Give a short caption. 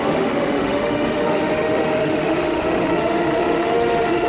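Kawasaki R142A subway train pulling out of the station.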